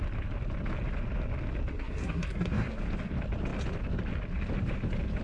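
Mountain bike rolling down a stony singletrack: a steady low rumble of wind buffeting the camera microphone, with tyre crunch on gravel and frequent small clicks and rattles from the bike over the rough ground.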